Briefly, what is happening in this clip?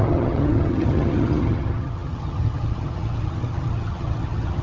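Isuzu NPR's 6.0L Vortec gas V8 idling steadily.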